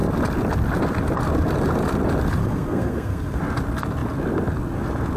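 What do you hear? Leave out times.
Mountain bike rolling fast along a dirt forest trail: wind buffeting the microphone over the steady rumble of the tyres on the ground, with scattered small clicks and rattles from the bike.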